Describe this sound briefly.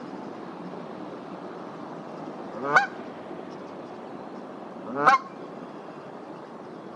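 Canada goose honking.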